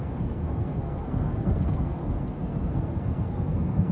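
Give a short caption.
A car driving along a road, heard from inside the cabin.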